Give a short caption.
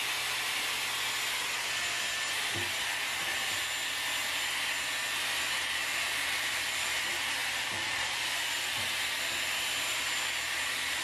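Hot-air styling brush blowing steadily through hair: a constant rush of air with a thin high whine from its motor.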